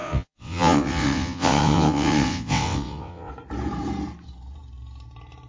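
Lions roaring: a series of rough, low roars, loudest in the first three seconds, with one more shortly after, then fainter.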